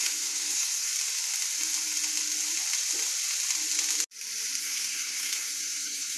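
Pineapple chunks and sugar sizzling in a hot nonstick frying pan as the sugar caramelizes: a steady hiss that breaks off for an instant about three and a half seconds in.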